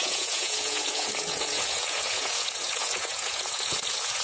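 Chopped shallots sizzling as they fry in hot oil in an iron kadai, a steady hiss, with light metallic clinks of a steel plate against the pan as the pieces are pushed in.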